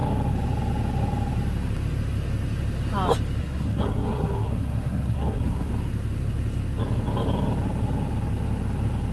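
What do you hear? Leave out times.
Blue Lacy dog whining in a series of high, drawn-out whines.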